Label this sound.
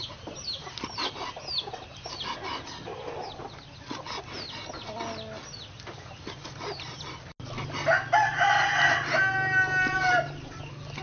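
rooster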